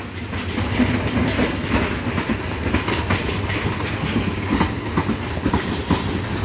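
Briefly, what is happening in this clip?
Passenger train passing close by, its wheels clattering rhythmically over the rail joints.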